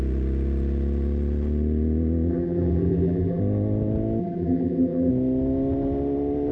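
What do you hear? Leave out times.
Engine of a 2018 BMW S1000R inline-four with a full Akrapovic exhaust, heard from the rider's seat.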